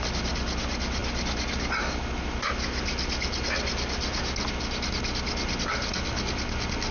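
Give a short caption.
Hand-drill friction fire: a wooden spindle extended with a cattail reed is spun between the palms in the notch of a fireboard, giving a faint, scratchy rubbing in long stretches, broken by a few short sharp knocks. It is the stage of drilling the board to raise an ember.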